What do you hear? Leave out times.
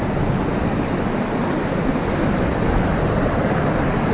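Mountain creek rushing over rocks and small rapids, a steady close wash of water.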